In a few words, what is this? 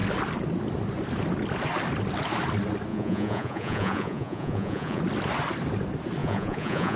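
water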